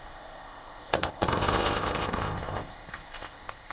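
A sharp click about a second in, then about a second and a half of close, rough rustling noise and a few scattered clicks near the end, over a steady high chorus of evening insects.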